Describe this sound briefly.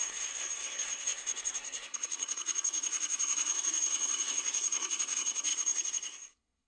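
Diamond dressing of a grinding wheel spinning on a metal lathe: the diamond dresser in the tool post scrapes across the turning wheel's face to true it, giving a steady gritty hiss with a high whine.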